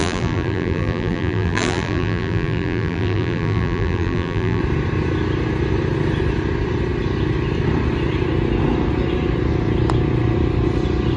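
Two sharp clicks about a second and a half apart, a putter striking a golf ball, over a steady low outdoor rumble.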